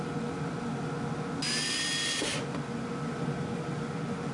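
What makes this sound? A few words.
cordless drill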